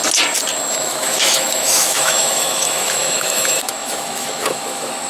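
A key turning in a padlock and the metal door of a gas-cylinder cabinet being opened: a few sharp metallic clicks and scrapes, the loudest right at the start and the rest spread over the next few seconds.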